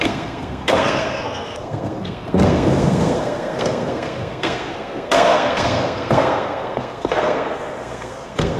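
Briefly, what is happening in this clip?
Skateboard wheels rolling on smooth concrete, broken by repeated sharp pops and slaps of the board as tricks are popped and landed, about a dozen hits spread unevenly through the stretch.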